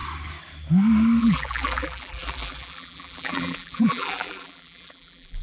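Two short low-pitched vocal sounds. The first is held for about half a second, about a second in. The second is brief, rising and falling, about four seconds in. A low hum runs underneath for the first half.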